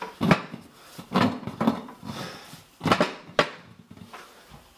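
Workshop handling noises: about five knocks and clatters as the motorcycle wheel and tools are moved about on a wooden workbench, dying away near the end.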